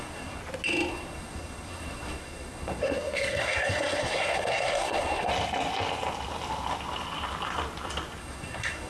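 A single glassy clink about half a second in. Then liquid is poured from a pot into a glass measuring jug, a steady pouring and filling sound from about three seconds in until near the end.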